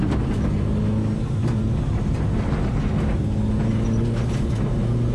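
Mazda 323 GTR rally car's turbocharged four-cylinder engine pulling steadily on gravel, heard from inside the stripped cabin, its pitch rising a little in the second half. Gravel and stones knock against the underbody now and then.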